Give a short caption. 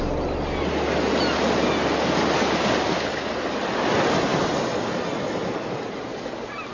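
Sea surf.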